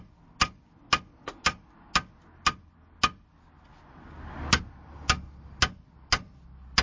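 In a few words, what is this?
hammer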